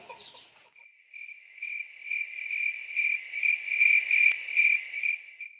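Crickets chirping in a high-pitched pulsing trill. It starts about half a second in, swells, and cuts off suddenly near the end.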